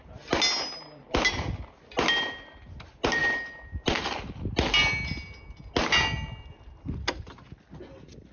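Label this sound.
pistol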